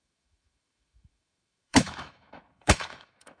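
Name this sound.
rifle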